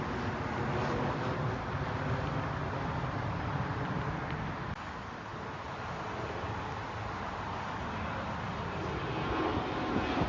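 Jet airliner engines passing overhead after takeoff: a steady roar that drops off about four and a half seconds in, then another jet's roar builds up toward the end as it climbs overhead.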